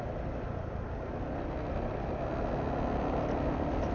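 Motorcycle riding along a wet road: a steady low rumble of wind and road noise with a faint engine hum, growing slightly louder over the few seconds.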